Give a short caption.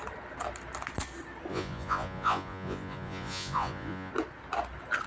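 Close-up crunching of crispy fried pork skin being bitten and chewed: many sharp crackles.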